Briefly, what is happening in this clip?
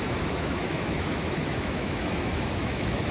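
Whitewater of a mountain river cascading between granite boulders.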